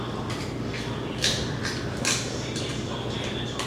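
King crab leg shell crackling and snapping as meat is picked out of it with a small fork: a few short, sharp crackles, three louder ones in the middle.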